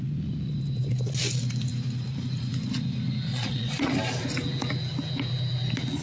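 Handling noise as the camera is picked up and carried over grass: a few sharp knocks and clicks over a steady low hum.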